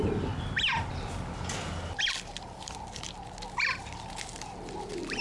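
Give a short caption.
Cheetah cub chirping.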